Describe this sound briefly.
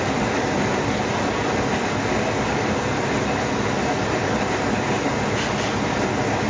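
GDS-100 spring coiling machine running, feeding heavy wire through its rollers and coiling it into a rolling-door spring: steady mechanical noise at an even level.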